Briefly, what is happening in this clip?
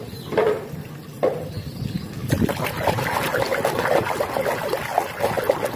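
A hand sloshing and splashing in a plastic tub of muddy water while scrubbing plastic toys.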